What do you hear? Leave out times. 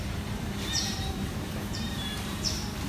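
A small bird chirping over and over.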